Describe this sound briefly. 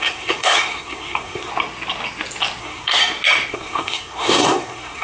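Eating soup from a ceramic bowl: a metal spoon clinks and scrapes against the bowl again and again, with chewing between spoonfuls.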